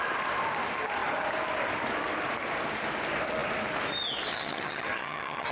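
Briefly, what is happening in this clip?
Audience applauding steadily.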